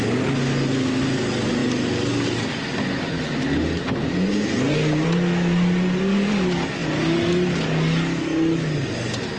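Off-road race truck's engine revving up and down while driving over rough ground, its pitch climbing about three seconds in, holding high, then dropping back and picking up again near the end.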